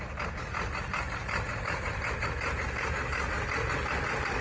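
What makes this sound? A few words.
tractor engine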